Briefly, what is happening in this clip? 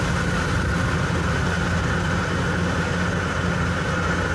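Kubota DC105X combine harvester running steadily while cutting rice, a continuous engine drone with threshing noise.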